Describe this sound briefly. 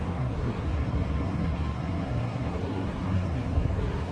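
Dawson Falls, a broad curtain waterfall on the Murtle River, giving a steady, dense rush of falling water.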